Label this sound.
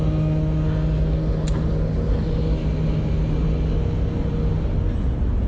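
engine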